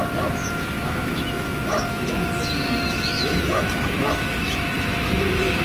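Steady low outdoor rumble beside the railway with scattered short, high chirps, as of small birds, and a faint steady hum; no train passing yet.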